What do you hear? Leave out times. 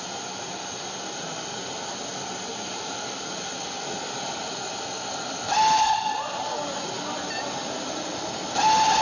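Standing steam locomotive of DR Class 78 (78 468) hissing steadily as it blows off steam, with loud whistle blasts.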